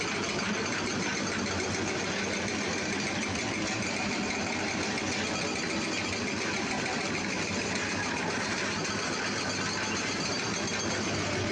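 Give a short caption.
Diesel engines of hydraulic crawler excavators running steadily while digging, a continuous even drone.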